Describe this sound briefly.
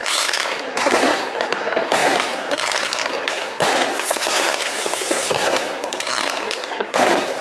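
Many fireworks and firecrackers going off at once: a dense, continuous stream of sharp bangs and crackles with no pause.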